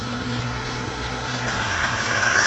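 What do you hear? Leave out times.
Losi Mini-T 2.0 brushless 1/18-scale RC truck driving over dirt.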